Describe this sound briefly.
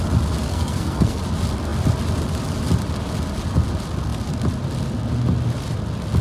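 A car driving on a wet highway, heard from inside the cabin: a steady low road and tyre rumble, with rain on the car sounding as an even hiss and frequent short taps.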